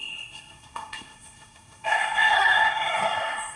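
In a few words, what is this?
rooster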